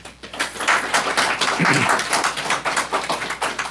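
Small audience applauding, starting about half a second in and thinning out near the end.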